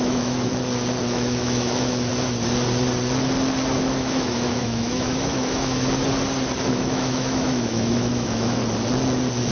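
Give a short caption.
Electric motors and propellers of a 3DR hexacopter in flight, heard from a camera taped to one of its arms: a steady buzzing drone whose pitch wavers slightly as the motors adjust.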